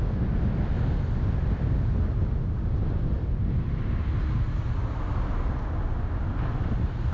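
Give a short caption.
A car driving: a steady low rumble of road and wind noise, with wind buffeting the microphone.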